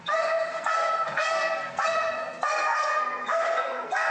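A shepherd puppy barks repeatedly in high-pitched barks, about two a second, while held back on a leash from a bite pillow: drive barking at the toy.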